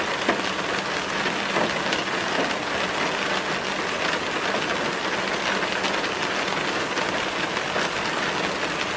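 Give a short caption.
Steady rain falling, an even hiss with a few louder drops here and there, used as the cover sound of a subliminal track.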